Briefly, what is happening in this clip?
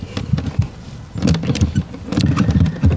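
Hard plastic of a cartridge bilge pump and its mounting base clicking, knocking and scraping as they are handled and pressed together by hand.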